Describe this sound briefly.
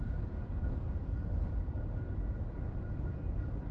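Freight train cars rolling past: a steady rumble of steel wheels on the rails.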